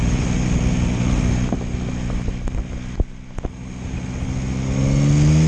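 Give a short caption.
Yamaha MT-09's inline-three engine on the move, revving up and easing off repeatedly, its pitch climbing and dropping back several times, with a constant rush of wind.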